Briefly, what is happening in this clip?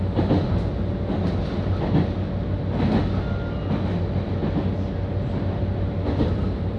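Passenger train running along the line, heard from inside the car.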